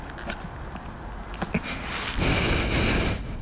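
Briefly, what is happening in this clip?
Handling noise from a rider moving a stationary electric motorcycle: a few sharp clicks and knocks.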